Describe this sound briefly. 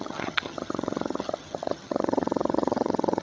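Chihuahua growling in two long, rough rumbles.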